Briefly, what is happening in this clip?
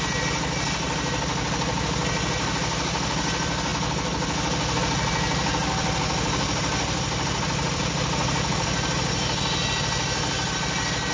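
Homemade bandsaw mill driven by a stationary engine, running steadily as its blade rips a long teak plank into 5×5 rafter stock.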